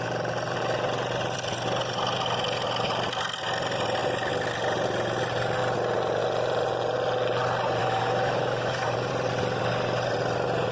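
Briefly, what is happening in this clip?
Scroll saw running with a number 7 blade, cutting a ring out of a laminated wooden bowl blank: a steady motor hum under the buzz of the reciprocating blade through the wood.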